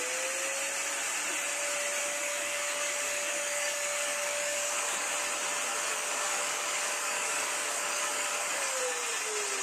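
Electric angle grinder, guard removed and an enamel pot mounted on its spindle as a home-made sugar-powder mill, switched on with no blade fitted: the motor whines up to full speed within a second and runs steadily with a strong fan hiss. About eight and a half seconds in it is switched off and winds down with a falling whine.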